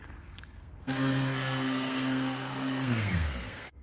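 Electric power sander starting abruptly about a second in, running at a steady high-speed hum, then switched off and spinning down with a falling pitch before stopping just before the end.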